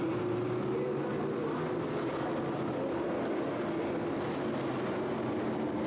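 Race car engines running, a steady mechanical drone with a slightly wavering pitch.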